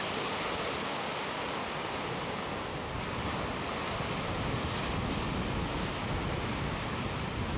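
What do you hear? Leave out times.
Surf washing on the shore with wind on the microphone, a steady rushing.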